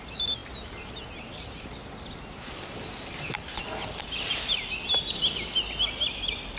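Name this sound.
birds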